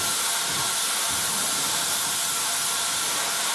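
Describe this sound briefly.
Airless paint sprayer's gun hissing steadily as it sprays PVA primer through a 1221 tip at about 2200 PSI, the trigger held down almost continuously.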